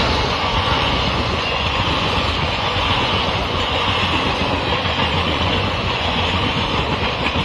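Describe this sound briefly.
Locomotive horn sounded in one long blast.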